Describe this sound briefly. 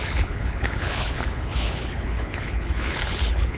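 Room tone of a large exhibition hall: a steady low hum under faint background noise, with a few faint footsteps and knocks as someone walks.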